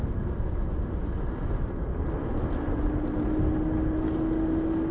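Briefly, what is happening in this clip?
Ninebot Max G30P electric kick scooter riding along a park path: steady rumble of wind and tyres on the mic.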